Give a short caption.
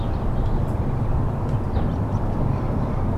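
Outdoor ambience: small birds chirping now and then over a steady low rumble.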